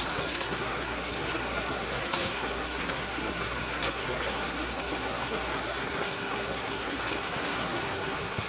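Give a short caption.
Food cooking over a campfire.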